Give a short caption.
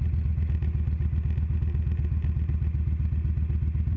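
2012 Victory Vegas 8-Ball's V-twin engine idling steadily at a stop sign.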